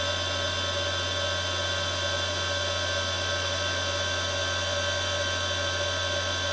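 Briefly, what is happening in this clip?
Fujitsu MPB3021AT 5400 rpm IDE hard drive under a seek benchmark.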